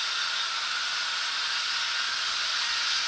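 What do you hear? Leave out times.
Model electric railcar running along the layout track, a steady high whirring hiss of its motor and wheels that slowly grows louder.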